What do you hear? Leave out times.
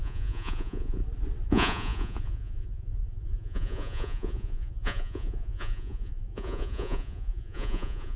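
Rural outdoor ambience: a steady high buzz of insects, with scattered clicks, knocks and rustling.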